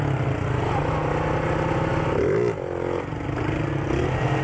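Small single-cylinder motorcycle engines running at road speed, with one bike close under the microphone and a second alongside. About two and a half seconds in, the revs rise and fall quickly, and the sound then drops back a little.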